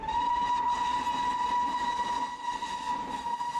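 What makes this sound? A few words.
steam whistle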